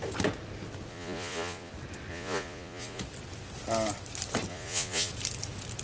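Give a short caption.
Kitchen utensils handled out of a canvas bag and set down on a folding table.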